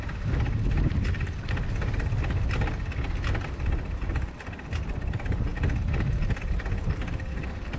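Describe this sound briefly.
Wind rumbling on the microphone and tyre noise from a bicycle ridden over packed snow, with scattered clicks and rattles from the bike.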